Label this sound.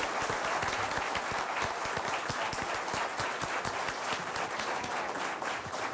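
applause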